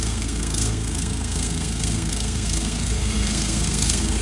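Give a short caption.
Toro SnowMaster 824 QXE snowblower's four-stroke engine running steadily while it clears and throws snow, gradually getting a little louder.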